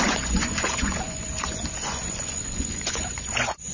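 A hooked lembat catfish thrashing at the surface of a shallow muddy pool, splashing hardest in the first half second, then in smaller splashes and rustles. A steady high insect buzz runs underneath.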